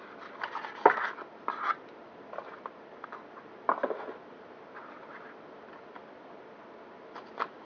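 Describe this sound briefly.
Cardboard box and paper being handled: scattered rustles, scrapes and light taps as a paper warranty card is slid out of a cardboard box and turned over in the hands.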